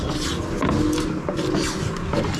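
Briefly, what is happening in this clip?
Irregular small clicks, taps and rustles of a corrugated plastic wire loom and wiring harness being handled and pressed into place against the car's sheet-metal floor.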